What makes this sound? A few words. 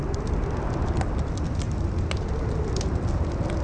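campfire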